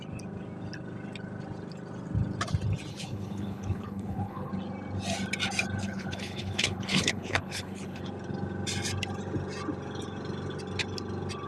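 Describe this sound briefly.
Steady hum of a boat engine running.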